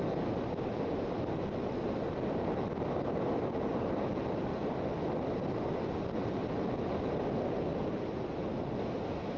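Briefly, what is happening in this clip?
Suzuki GSX650F motorcycle's inline-four engine running under way, buried in heavy wind rush on the microphone.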